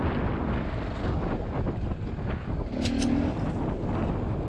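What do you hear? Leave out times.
Dirt bike engine running along a trail, its pitch rising and falling in short bursts as the throttle opens and closes.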